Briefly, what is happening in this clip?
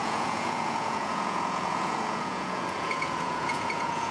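Detroit Diesel Series 50 diesel engine of a 1996 Nova RTS transit bus, heard from on board, with an Allison automatic transmission.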